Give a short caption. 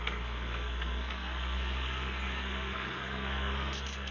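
Steady engine drone with a strong low hum.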